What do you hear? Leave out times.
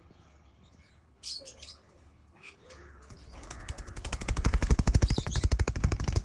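Sun conures screeching.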